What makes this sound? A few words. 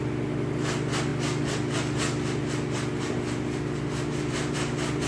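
paintbrush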